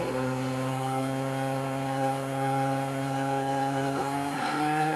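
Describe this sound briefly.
A portable fire pump's petrol engine runs hard as it pumps water.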